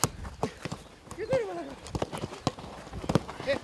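Football being kicked in a quick passing drill on grass: irregular short, sharp knocks of boot on ball. Faint shouts from players come in between.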